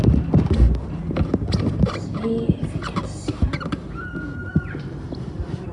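Irregular soft clicks and knocks of a phone being handled and moved against a window sill. A faint brief tone sounds about four seconds in.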